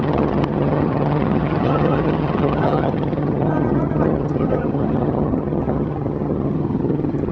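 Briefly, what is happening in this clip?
V-22 Osprey tiltrotor flying with its nacelles tilted up.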